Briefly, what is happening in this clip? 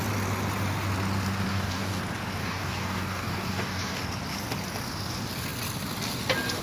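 Inline skate wheels rolling over rough, cracked asphalt: a steady rolling hiss, mixed with wind on the microphone.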